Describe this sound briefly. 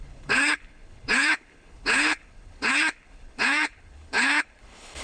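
Duck quacking.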